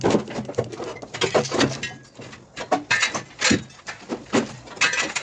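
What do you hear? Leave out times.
Irregular hammer blows and metallic clanks and rattles as the clamps and clips of concrete wall formwork are knocked loose to strip the panels.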